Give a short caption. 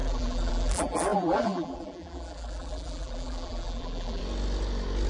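2021 BMW S1000RR's inline-four engine idling while it warms up from a cold start.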